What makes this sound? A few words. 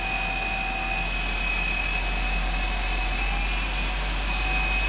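electric motor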